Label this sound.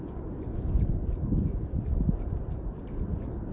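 fishing reel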